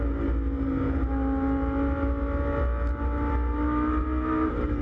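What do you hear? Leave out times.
Lamborghini Gallardo Super Trofeo race car's V10 engine heard from inside the cockpit at racing speed. The revs climb and fall through the gears, with sudden steps at each shift, over a steady low drone of road noise.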